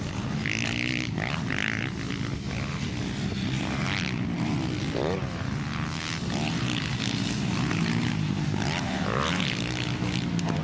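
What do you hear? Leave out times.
Motocross dirt bike engines racing round a dirt track, several machines at once, their pitch rising and falling over and over as the riders open and shut the throttle.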